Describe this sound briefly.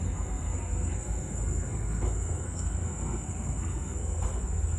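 Outdoor ambience: a steady high-pitched insect drone.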